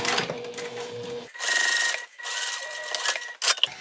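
Sewing machine running as it top-stitches through layered cotton fabric, stopping about one and a half seconds in. It is followed by two stretches of a higher mechanical whir and a few light clicks near the end as the work is freed.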